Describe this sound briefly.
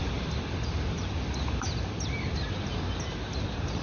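Wind rumbling on the microphone, with birds chirping in short, high, downward-sweeping calls in the background.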